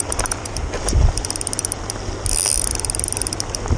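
Fishing reel (KastKing Zephyr 1000) clicking rapidly in short runs, the longest and densest about two and a half to three and a half seconds in.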